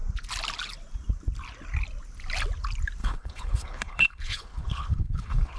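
Water splashing and lapping around a fishing kayak, with scattered knocks and clicks over a steady low rumble.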